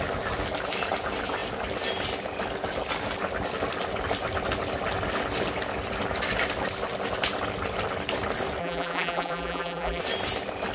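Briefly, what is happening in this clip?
Zirvak, the meat-and-vegetable broth for plov, boiling hard in a kazan over a wood fire, a steady bubbling with scattered sharp crackles and pops. The fire has been turned up so the broth is at a full boil, the stage at which the rice goes in.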